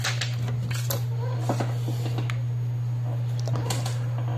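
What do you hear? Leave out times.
Light clicks and taps as fingers handle the plastic case and keypad of an IKU V100 feature phone.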